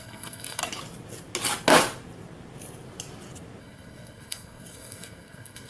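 A dog nosing about inside a cardboard box: faint scattered clicks and scrapes, with one sharp knock about one and a half seconds in.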